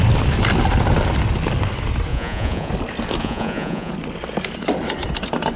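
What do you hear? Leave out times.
Mountain bike riding fast down a dirt woodland trail.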